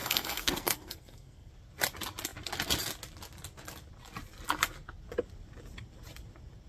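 Packaging rustling and crinkling as items are taken out of a subscription box by hand. A dense crinkle fills the first second, then scattered light clicks and short rustles follow.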